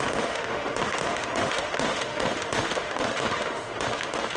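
Aerial firework shells bursting in quick succession: sharp bangs about three or four a second, with a continuous rumble and crackle between them.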